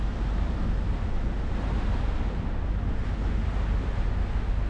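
Volvo B8R coach driving at speed through heavy rain, heard from the driver's cab: a steady low rumble with an even rushing hiss of tyres on the wet road and rain on the windscreen.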